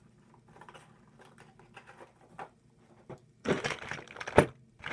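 Handling noise: faint scattered clicks and rustles, then a loud crunching rustle lasting about a second near the end.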